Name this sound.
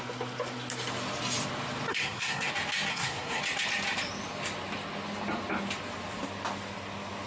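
metal clamp stand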